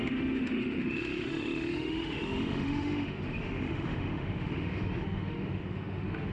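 Street traffic: engines of motorcycles and other road vehicles running close by, as a steady low rumble.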